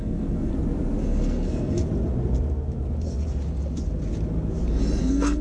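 Audi S1's engine and tyres rumbling steadily, heard from inside the cabin as the car is driven slowly onto a muddy parking field with traction control off.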